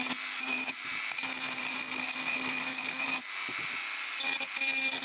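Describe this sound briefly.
Handheld rotary tool running at high speed with a steady high whine as its small bit works the aluminium gear housing.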